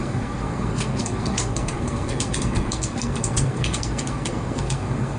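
Computer keyboard keys clicking in irregular little runs of taps, over a low steady hum.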